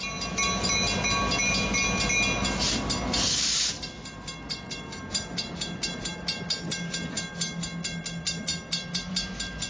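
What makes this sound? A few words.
train horn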